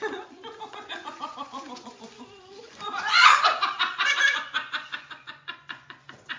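Hearty laughter that swells to its loudest about halfway through, then trails off in quick, short bursts.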